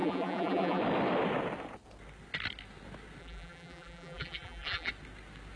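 Noise of a live-fire assault course, from TNT charges and machine-gun fire: a loud, even rush that swells and cuts off abruptly under two seconds in. It is followed by a few isolated sharp cracks of machine-gun fire, the last two close together.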